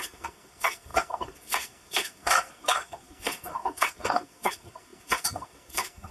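Kitchen knife cutting baby potatoes into quarters on a plastic chopping board: a string of sharp, irregular taps as the blade goes through and strikes the board, two or three a second.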